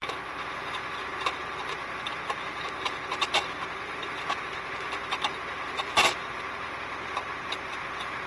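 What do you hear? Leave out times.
A vehicle engine revving up with a swelling rush of noise.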